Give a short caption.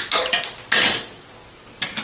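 Sharp clicks and scrapes of wire, insulated spade connectors and a hand wire crimper being handled, coming in three short clusters.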